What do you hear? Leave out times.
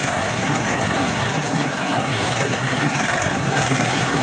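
Tractor diesel engines running steadily, the Sonalika DI 35 labouring under a full load in soft ploughed soil where it is stuck.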